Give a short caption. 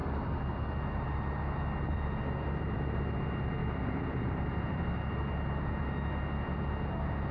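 Six-cylinder diesel engine of a 1995 International 4800 truck running steadily.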